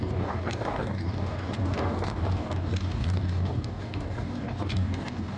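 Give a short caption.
Steady low rumble of a moving bicycle picked up by its handlebar-mounted action camera: tyres rolling on paved path and air rushing past the microphone, with scattered clicks and rattles.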